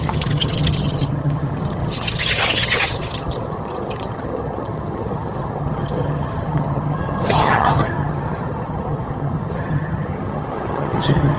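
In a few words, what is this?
water splash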